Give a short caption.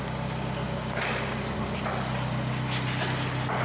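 A steady low mechanical hum, like a running engine or machine, with a few faint scattered clicks over it.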